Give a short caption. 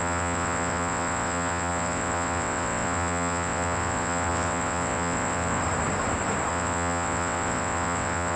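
Steady background hiss with a continuous high-pitched, insect-like trill. No distinct rattles or knocks from the shaken box stand out.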